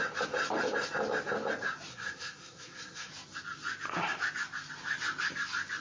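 A scrubbing brush rasping over the soles of callused feet in a basin of water, in quick repeated strokes.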